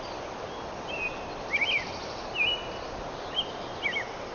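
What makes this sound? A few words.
bird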